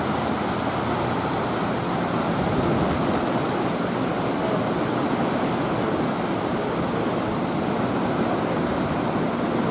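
Steady rushing noise of turbulent water below the dam, even and unbroken throughout.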